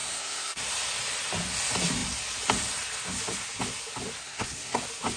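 Vegetables sizzling in a hot carbon steel wok. From about one and a half seconds in, a quick run of short scrapes, about three a second, comes from two wooden spatulas tossing them.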